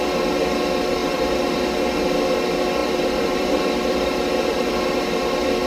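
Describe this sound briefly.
Shop vac running steadily, a motor whine over rushing air, driving a venturi pipe that pulls goose down into a quilt shell.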